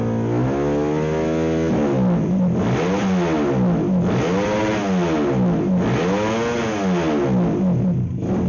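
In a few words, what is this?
motorcycle engine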